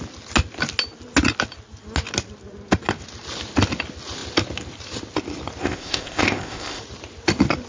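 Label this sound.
hoe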